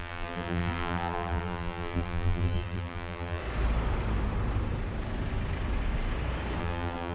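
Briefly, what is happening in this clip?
Motorcycle riding in slow city traffic: engine running with wind and road rush, rising and falling several times as it speeds up and slows, with buses and cars idling and moving close by.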